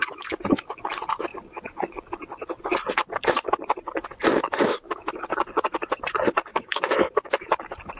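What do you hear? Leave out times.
Close-miked wet chewing, smacking and slurping of enoki mushrooms in spicy sauce, a dense run of sharp mouth clicks and smacks.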